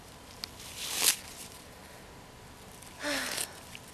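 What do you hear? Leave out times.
Paper towels rustling and tearing as a cat bites and claws at a shredded roll, in a few short bursts.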